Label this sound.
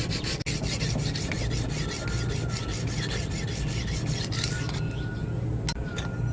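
sandpaper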